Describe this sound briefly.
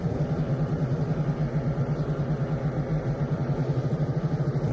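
Engine of a Westwood S1300 ride-on lawn mower running steadily while the mower is driven, with a fast, even pulsing beat.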